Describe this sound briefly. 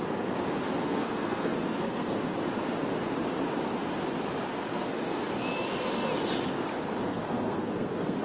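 Steady rush of surf breaking on the beach, with wind on the microphone.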